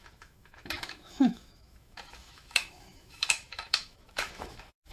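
Lee-Enfield Mk III rifle bolt being fumbled into the receiver: a series of sharp metal clicks and clacks, about seven spread irregularly over several seconds.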